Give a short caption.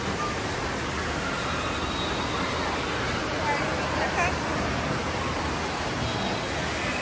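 Indoor water park: a steady rush of running and splashing water from the splash-play slides, with children's voices calling out and echoing across the hall.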